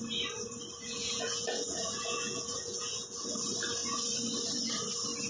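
Hot oil sizzling in a frying pan as breaded snacks are laid into it one at a time, with a sharp click about one and a half seconds in.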